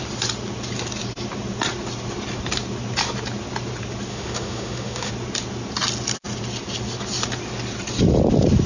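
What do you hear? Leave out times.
Trading cards being handled and slid into plastic sleeves: faint scattered clicks and rustles over a low steady hum.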